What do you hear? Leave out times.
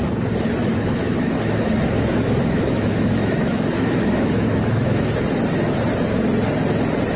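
Helicopter hovering low overhead, its rotor and turbine running loud and steady, over the rushing of fast-flowing muddy floodwater.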